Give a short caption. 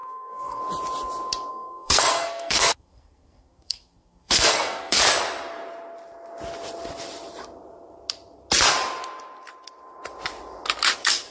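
Suppressed AR-15 carbine, fitted with a YHM Turbo K suppressor, fired repeatedly: sharp reports at uneven spacing, some single and some in quick pairs or triplets. A faint steady tone sits under the shots.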